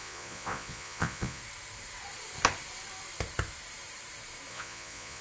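Eggs being tapped and cracked against the rim of a glass mixing bowl: a few sharp knocks, the loudest about two seconds in, over a steady faint hiss.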